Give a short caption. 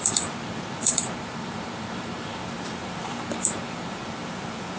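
Computer mouse buttons clicking, four clicks spread apart, most heard as a quick double tick.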